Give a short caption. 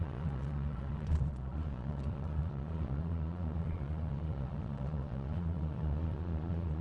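Steady low rumble of road and engine noise inside a car's cabin at highway speed.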